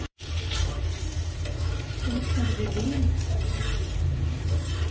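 Lachha paratha frying in ghee on a hot tava: a steady sizzle, with a flat spatula scraping and pressing the paratha against the pan. The sound cuts out briefly about a third of a second in.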